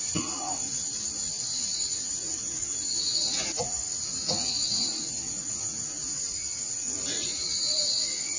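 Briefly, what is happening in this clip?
Steady, high-pitched buzzing chorus of night insects.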